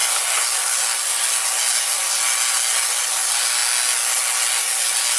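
Tesla coil firing, its purple spark streamers giving a steady hiss. The coil steps mains power up to about 125,000 volts at around 500,000 cycles per second.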